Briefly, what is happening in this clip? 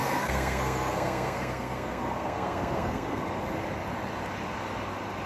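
Steady rush of wind and road noise from a bicycle riding along a paved road.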